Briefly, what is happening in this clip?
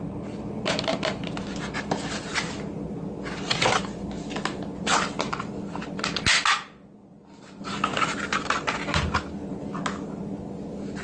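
Handling of a plastic toy holster and toy revolver, with scattered clicks and rustling over a faint steady hum.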